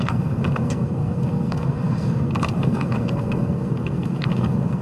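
Typing on a computer keyboard: faint, irregular keystrokes, with one sharper key click about a third of a second in.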